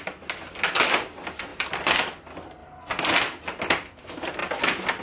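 Stiff paper gift bag rustling and crinkling against a cardboard box as it is pulled out, in several bursts of about half a second to a second each.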